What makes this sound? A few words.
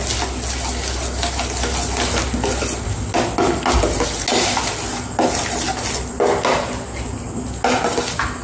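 spoon and pan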